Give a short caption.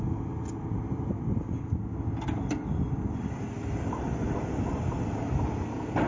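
Truck-mounted borewell drilling rig's engine running steadily, with intermittent metallic clanks from the drill rods and tools.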